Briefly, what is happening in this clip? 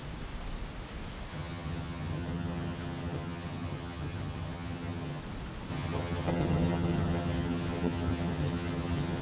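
Steady rain with thunder rolling several times. One peal is short and sharp.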